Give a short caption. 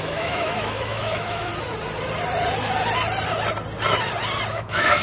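Electric motors and geared drivetrains of radio-controlled rock crawlers whining, the pitch rising and falling with the throttle as they crawl.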